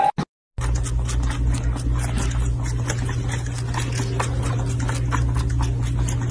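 Baby goat sucking milk from a bottle nipple: a run of small, irregular wet clicks over a steady low hum.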